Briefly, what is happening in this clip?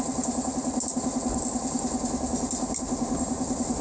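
A motorcycle engine idling steadily, with scattered sharp metallic clicks from hand tools on the engine casing.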